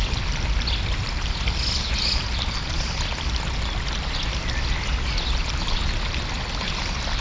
Norway, Oslo, Botanisk hage, water, The University Botanical Garden at Tøyen in Oslo is Norways oldest botanical garden, established in 1814. It is administrated by the University of Oslo.
The University of Oslos oldest building, the Tøyen Manor which was given as a gift in 1812, is located in the garden. The garden originally covered 75,000 square metres, but has since doubled in size. The collection includes roughly 35,000 plants of about 7500 unique species., binaural
Oslo, Norway